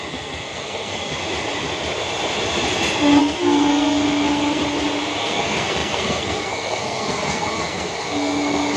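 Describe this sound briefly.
Electric goods train of covered wagons rolling past on the track with a steady rumble and wheel noise.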